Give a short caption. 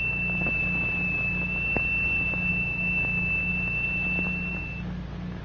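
A steady, high, pure tone: the note driving a crystal-excited triangular steel plate so that its sand forms a sonorous (Chladni) figure.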